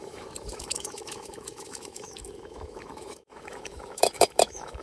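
Soaked rice poured from a steel bowl into a large pot of boiling dal, with a steady boiling sound underneath. About four seconds in come three sharp metal clinks, the loudest sounds, as a metal dish knocks against the pot's rim.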